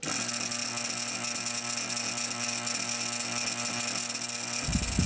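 Old Dayton quarter-horsepower, 1725 RPM electric motor running steadily with an abrasive wheel on its arbor, a constant hum that comes on abruptly about a quarter second in.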